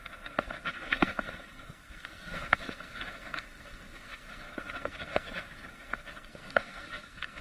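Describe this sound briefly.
Mountain bike rattling and clattering as it rolls over a rough, leaf-strewn dirt trail, with irregular sharp knocks from the bike over a steady rolling noise.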